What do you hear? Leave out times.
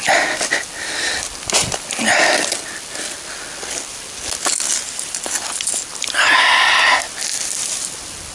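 A man breathing hard and puffing from the effort of digging.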